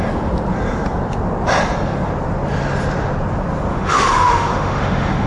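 A climber's breathing under exertion: a short sharp breath about one and a half seconds in and a louder gasping exhale about three and a half seconds in.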